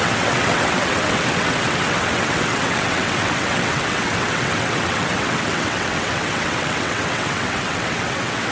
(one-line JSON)
{"title": "W 49th St, New York, NY, USA - Waterfall Tunnel, NYC", "date": "2022-08-23 16:30:00", "description": "Sounds from the Mini Plexiglass Waterfall Tunnel in Midtown.", "latitude": "40.76", "longitude": "-73.98", "altitude": "19", "timezone": "America/New_York"}